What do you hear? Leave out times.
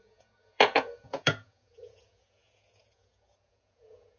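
Quick light taps and clicks of a makeup brush being knocked against a loose-powder foundation jar.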